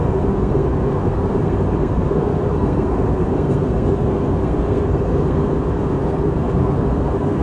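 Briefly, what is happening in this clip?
Steady cabin noise of an Airbus A321neo in flight: a continuous drone of engines and airflow with a constant hum, and a few faint ticks.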